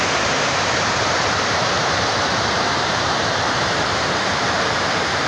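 Shallow mountain stream rushing over a boulder-strewn bed: a steady, even rush of water.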